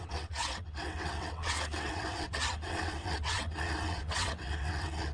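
Round file rasping across the cutter teeth of a chainsaw chain, hand strokes about once a second, some coming in quick pairs, as the chain is touched up with light pressure.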